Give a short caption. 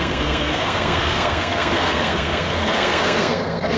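Diesel engine of a tracked skid loader running steadily under load as it pushes through sawdust, its sound dipping briefly a few times.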